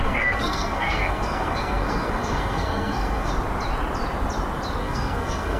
Głowackiego, Gorzów Wielkopolski, Polska - Old cementary.
Looking for ghosts on the old cementary.